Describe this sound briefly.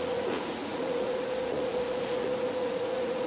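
A steady hum held on one pitch, with a faint overtone.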